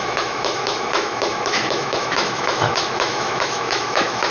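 Chalk tapping against a chalkboard as Korean characters are written stroke by stroke: a steady run of short, sharp taps, about four a second.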